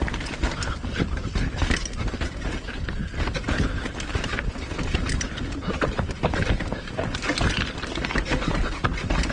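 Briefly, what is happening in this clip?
Mountain bike descending a rough downhill trail: tyres and bike clattering over the ground with many sharp knocks, over a steady low rumble.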